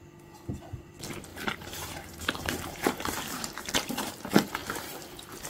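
A bare hand mixing flour, water, yeast and oil into a wet, shaggy bread dough in a plastic bowl: soft, irregular squelching and crackling that starts about a second in.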